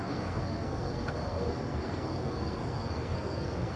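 Crickets chirping in an even rhythm, about two chirps a second, over a low steady hiss of night ambience.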